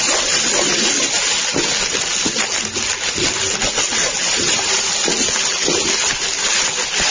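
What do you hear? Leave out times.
Rice frying in a hot metal pan with a steady sizzling hiss, while a wooden spatula stirs and scrapes it, giving irregular scrapes and clicks against the pan.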